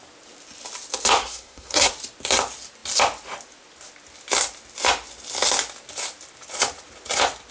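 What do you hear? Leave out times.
Kitchen knife dicing onions on a cutting board.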